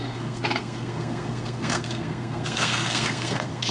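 Plastic doll packaging crinkling and rustling in a few short bursts, with a longer stretch of crackling about three seconds in.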